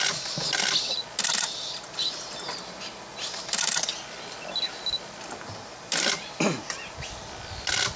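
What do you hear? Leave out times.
Camera shutters clicking, single shots and quick runs of several frames, over a quiet outdoor background.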